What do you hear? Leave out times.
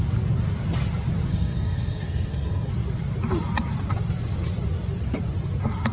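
Steady high-pitched insect drone over a low steady rumble.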